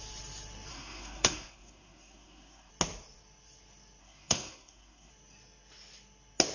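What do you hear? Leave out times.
Bread dough being kneaded by hand on a granite countertop.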